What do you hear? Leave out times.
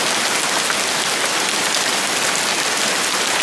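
Steady rain falling on forest leaves: an even hiss of rainfall with many individual drops ticking sharply through it.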